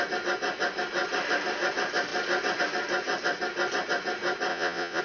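N gauge model steam locomotive, a tender-driven LMS Jubilee, running along the track with its train. It makes a steady mechanical whirr with an even pulse of about five beats a second.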